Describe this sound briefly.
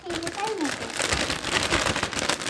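A plastic blind-bag sachet crinkling as it is pulled out of a cardboard display box and handled.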